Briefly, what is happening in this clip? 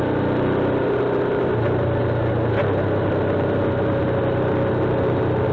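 Motorcycle engine running under way on a road circuit.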